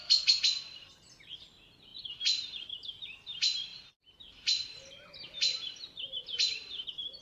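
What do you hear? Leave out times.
Eurasian magpie calling.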